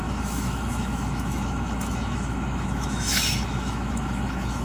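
Steady low rumble inside a car cabin while the car stands in traffic, with a short hiss of tyres on the wet road as an oncoming vehicle passes about three and a half seconds in.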